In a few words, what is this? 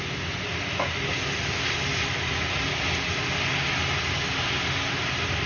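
frying pan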